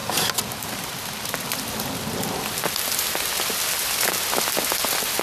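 Rain falling on a lake's surface: a steady patter with many sharp, separate drops ticking through it.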